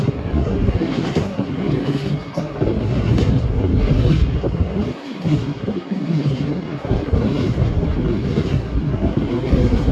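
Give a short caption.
A long freight train rolling through the station.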